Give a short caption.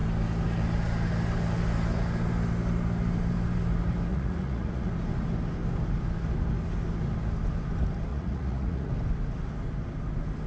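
Motor vehicle driving along a road: a steady low engine hum over constant tyre and road noise.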